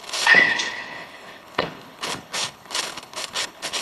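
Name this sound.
baseball bat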